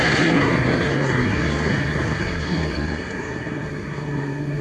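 Half-track armoured vehicle driving past and away: a steady engine note under the noise of its running gear, fading gradually as it recedes.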